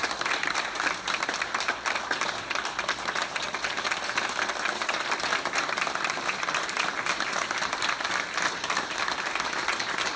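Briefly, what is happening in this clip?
Large audience applauding, many hands clapping in a dense, steady patter.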